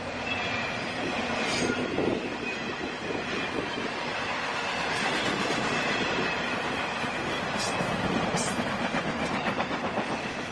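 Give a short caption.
Double-stack intermodal freight train rolling past close by.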